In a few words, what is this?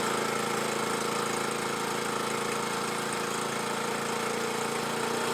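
generator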